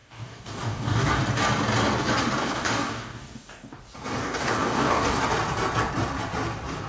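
Vertically sliding lecture-hall blackboard panels being pushed along their runners: two long sliding runs, the first starting about a second in and the second about four and a half seconds in, each lasting around two and a half seconds.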